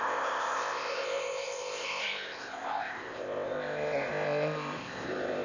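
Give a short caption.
Two mopeds buzzing past one after the other, each engine's pitch dropping as it goes by.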